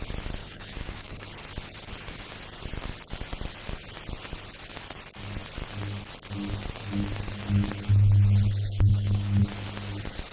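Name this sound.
mains hum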